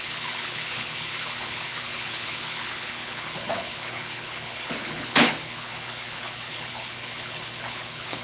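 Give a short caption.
Pork knuckle deep-frying in hot oil in a pot, a steady sizzle.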